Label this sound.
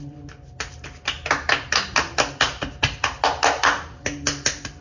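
tapping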